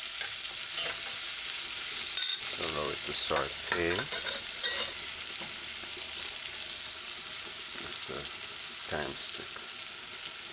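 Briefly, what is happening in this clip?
Onions, garlic and scallion sizzling in hot oil in a metal pot, with scattered knocks and scrapes of stirring against the pot.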